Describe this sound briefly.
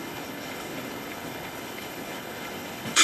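Bonsai concave cutters snipping small Japanese maple twigs.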